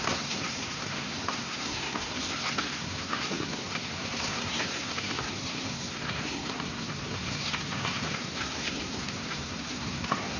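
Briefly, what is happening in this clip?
Chicken tenders frying in hot oil: a steady sizzle dotted with many small irregular pops and crackles.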